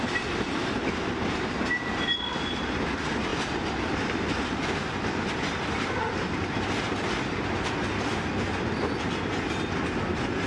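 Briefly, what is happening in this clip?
Freight train of tank wagons rolling past, its wheels making a steady rumble and clickety-clack on the rails.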